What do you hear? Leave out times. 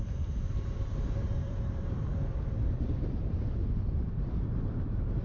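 Wind buffeting the microphone: a steady, gusty low rumble with no clear tone.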